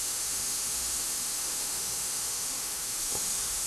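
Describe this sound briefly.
Steady, even hiss of the recording's background noise.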